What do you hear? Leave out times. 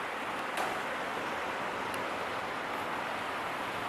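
Steady rumbling wash of an approaching diesel-hauled passenger train, the EMD GT18LA-2 locomotive and its coaches on the rails, blended with background noise.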